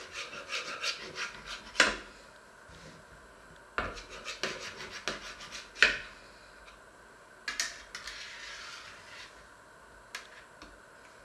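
A kitchen knife sawing through a fruit sheet cake in a metal baking tray: three runs of quick scraping strokes, the first two each ending in a sharp knock.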